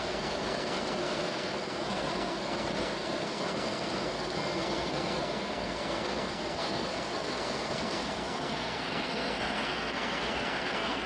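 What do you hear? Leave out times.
Screw-type continuous carbonization furnace running.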